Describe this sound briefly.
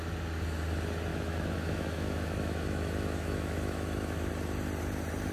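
John Deere 1025R subcompact tractor's three-cylinder diesel engine running steadily, driving its 47-inch front-mount snowblower as it throws snow.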